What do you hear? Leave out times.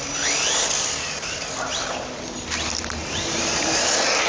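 1/10-scale electric RC buggy with a Turnigy 8.5-turn four-pole brushless motor running on the street for a warm-up, its motor whine rising and falling in pitch.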